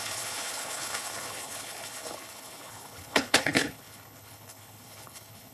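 Water poured in a thin stream into a pan of simmering spiced sauce, a steady splashing that fades away over the first three seconds. About three and a half seconds in comes a quick cluster of sharp knocks, the loudest sound.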